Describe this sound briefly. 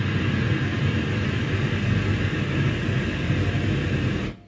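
Steady rumbling noise with a hiss over it: a space 'sound' recording presented as the sound of an unknown moon of Jupiter.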